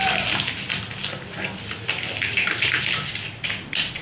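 Wet hands massaging a lathered foaming face cleanser over the skin: faint, irregular soft crackles and rubbing, with one sharper click near the end.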